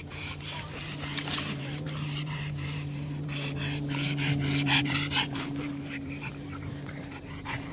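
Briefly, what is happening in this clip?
A dog panting rhythmically over a steady low hum.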